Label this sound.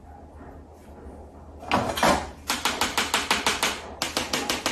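chocolate mold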